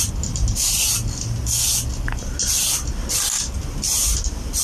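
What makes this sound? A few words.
spray can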